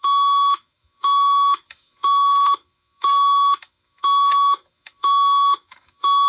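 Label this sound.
alarm clock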